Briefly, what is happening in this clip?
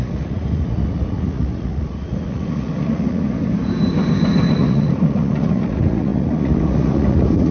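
Mandrill Mayhem steel roller coaster train running along its track on a test cycle.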